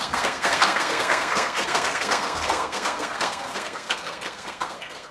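Audience applauding. The clapping starts suddenly, is fullest in the first couple of seconds, then slowly thins out.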